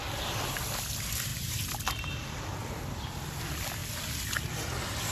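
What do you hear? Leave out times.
Hands squeezing and kneading wet, gritty sand-cement mush in a plastic tub of muddy water: continuous sloshing and squelching, with a few sharp clicks.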